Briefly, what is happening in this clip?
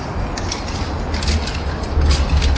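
Street noise heard from a moving bicycle: a steady low rumble of traffic and wind on the microphone.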